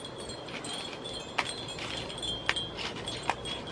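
Wind chimes ringing faintly in the breeze: a few thin sustained tones with scattered light clinks.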